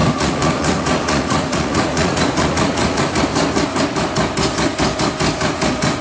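CNY E960 computerized embroidery machine stitching a test design: the needle runs in a fast, even rhythm of about five or six stitches a second, then stops abruptly at the end.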